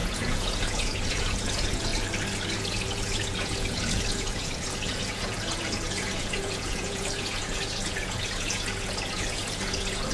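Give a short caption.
Steady running water trickling and splashing.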